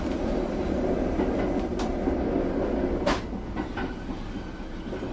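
Kintetsu Urban Liner Plus electric express train running at speed, heard from inside the driver's cab: a steady low rumble of wheels on rail, with two sharp clicks about one and a half and three seconds in.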